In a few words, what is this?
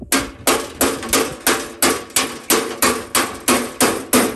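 hammer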